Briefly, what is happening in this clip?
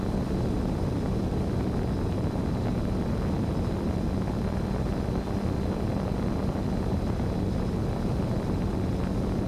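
Quadcopter drone's propellers and motors humming steadily at one pitch while it hovers; no separate firework bangs stand out.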